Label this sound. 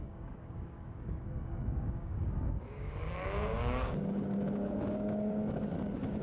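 race car engine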